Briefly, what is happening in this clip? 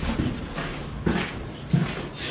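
Footsteps climbing dusty concrete stairs and walking on into a gritty passage.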